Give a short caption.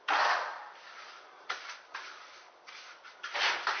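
Hand trowel scraping and spreading wet mortar for a shower-pan mortar bed: a series of short, rasping scrapes.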